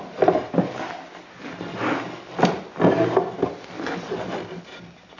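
Wooden chair parts knocking and rubbing against each other and the workbench as a curved rail is fitted between the legs: a string of irregular sharp wooden knocks.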